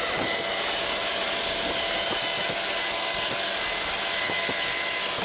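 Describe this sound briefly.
Roomba robot vacuum running, its motor, brushes and drive wheels heard close up from on top of the robot as a steady whirring hum with a high whine and scattered light knocks.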